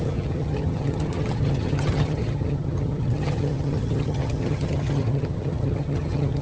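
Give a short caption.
Steady low drone of a vehicle's engine and tyres running on an unpaved gravel road, heard from inside the cab.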